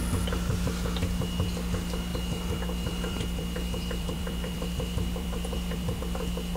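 Rapid, continuous bubbling of CO2 from a vigorously fermenting beer, pushed through a blow-off tube into a container of Star San solution, with many small pops each second. A steady low hum runs underneath.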